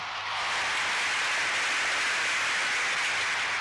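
Stadium crowd cheering, a loud, steady wash of massed voices that swells in during the first half-second.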